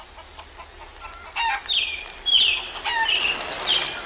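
Chickens calling in a run of short, repeated calls that start about one and a half seconds in.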